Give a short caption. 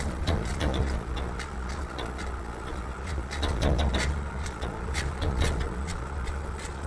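Vehicle travelling over a rough, bumpy road.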